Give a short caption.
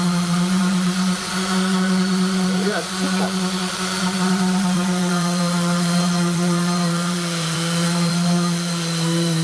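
Makita random orbit sander running at a steady speed while sanding a plywood panel, a constant even tone with the pad rubbing on the wood. It runs smoothly and quietly, without the dust extractor switched on.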